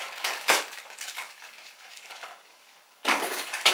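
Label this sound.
scissors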